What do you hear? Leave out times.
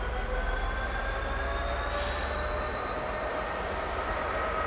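Class 66 diesel locomotive's two-stroke V12 engine working as it hauls loaded wagons at low speed.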